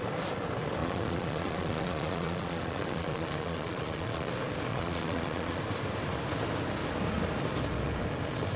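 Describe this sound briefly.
Hand-held butane gas torch burning with a steady hiss while a wire brush scrubs softened paint and thick body filler off a steel motorcycle fuel tank.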